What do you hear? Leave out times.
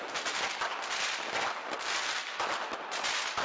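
Fireworks going off in a dense, rapid string of sharp cracks and pops, with no pause.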